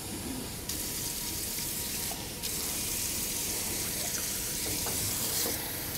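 Kitchen faucet running water into a plastic measuring pitcher at the sink, a steady hiss that gets a little louder about half a second in.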